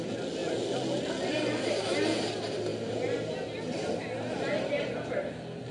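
Indistinct voices and crowd chatter over a steady rolling rumble of quad roller skates on a wooden rink floor.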